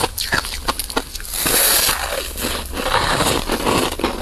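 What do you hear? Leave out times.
A block of frozen ice being bitten and chewed.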